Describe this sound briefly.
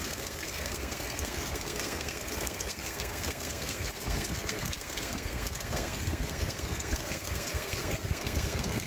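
Heavy rain falling steadily on a paved yard.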